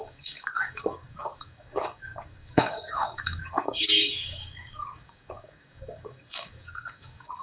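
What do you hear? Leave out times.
Close-miked chewing and lip-smacking of a person eating chapati with mutton keema curry by hand: a steady run of short, wet mouth noises.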